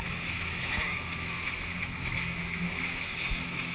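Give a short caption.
Catamaran's engine running steadily under a constant rush of water along the hulls as the boat motors along.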